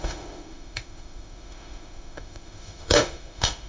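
Hand staple gun fired into a wooden stretcher bar: one sharp snap about three seconds in, then a smaller click. The staple did not go in at all.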